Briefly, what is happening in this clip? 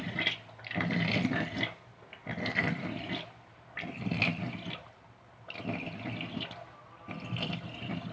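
Water rushing and sloshing as clothes are washed.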